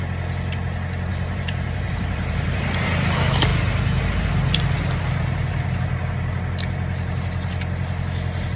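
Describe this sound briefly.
Close mouth sounds of biting and chewing raw green mango, scattered clicks and crunches, over a steady low background hum.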